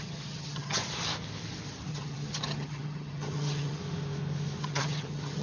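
Hands crumbling crunchy sand-cement chunks, with gritty crumbs falling back onto the pile in short crackly bursts, the sharpest right at the start and another about half a second in. A steady low hum runs underneath and grows louder from about three seconds in.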